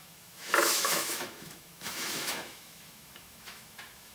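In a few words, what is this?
wood sliding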